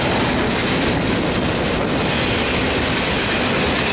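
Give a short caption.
Double-stack intermodal train of container-laden well cars rolling past at close range: a steady rumble and clatter of steel wheels on the rails.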